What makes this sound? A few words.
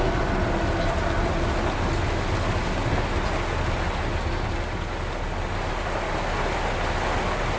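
freight train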